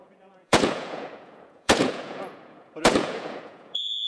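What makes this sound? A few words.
rifle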